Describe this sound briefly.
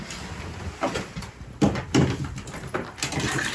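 Knocks, scuffs and clatter of a person moving about and grabbing a fishing rod in a small ice-fishing shack.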